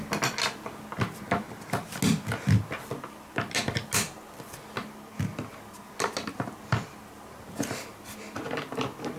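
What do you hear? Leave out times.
Plastic K'nex rods and connectors clicking and knocking as they are handled, snapped together and set down on a wooden tabletop: irregular sharp clicks and light knocks.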